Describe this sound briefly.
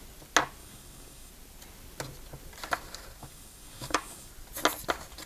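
Small irregular clicks and taps with faint rubbing from fingers pressing and bending a thin wooden moulding strip against a wooden model ship's hull.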